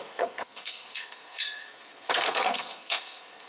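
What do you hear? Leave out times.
Irregular knocks, clicks and scraping strokes of hand work with wood or tools, over a steady high insect drone.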